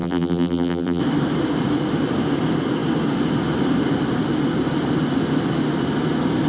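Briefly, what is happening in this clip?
Steady cabin drone of a Fokker 70 in flight: its rear-mounted Rolls-Royce Tay turbofans and the rush of air, heard from a window seat right beside the engine. A low hum runs unchanged throughout.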